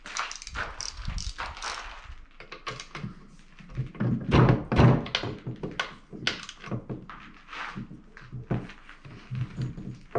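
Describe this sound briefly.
Irregular metal knocks, clunks and scraping as a truck transfer case is pried and worked apart by hand.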